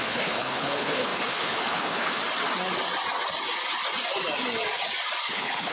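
A man's voice speaking in a recorded sermon, over a loud, steady hiss.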